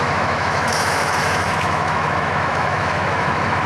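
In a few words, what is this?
concrete mixer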